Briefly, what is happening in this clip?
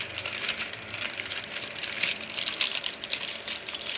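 Plastic packaging crinkling and rustling in the hands, with many small crackles, as a hard disk is taken out of its wrapping.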